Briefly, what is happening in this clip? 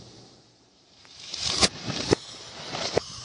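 Fireworks played backwards.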